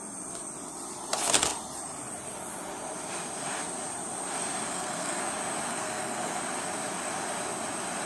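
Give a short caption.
Small handheld gas torch being lit and run.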